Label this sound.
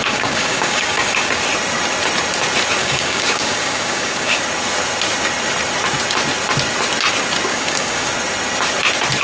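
hands rolling dough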